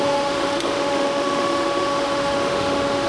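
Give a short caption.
Metal-forming press running with a steady machine hum and a whine of several steady tones. A few sharp metallic clicks come through as the punch-and-flange die is worked on aluminium sheet.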